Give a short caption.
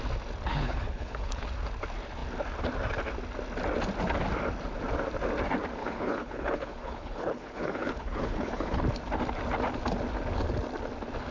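Mountain bike riding down a rocky trail: wind buffeting the microphone, tyres rolling over rock, and the bike rattling and knocking over bumps.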